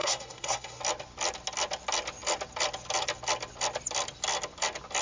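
Ratcheting 8 mm gear wrench clicking quickly, about five or six clicks a second, as it backs a nut off the relay control module.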